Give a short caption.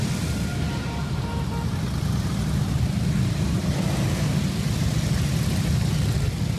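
A procession of motorcycles, mostly Harley-Davidson V-twin touring bikes, riding past in a steady column, making a continuous deep engine rumble.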